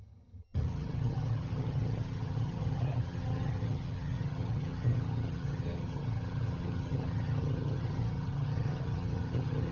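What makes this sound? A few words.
boat engine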